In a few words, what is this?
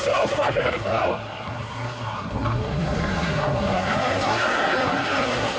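drift car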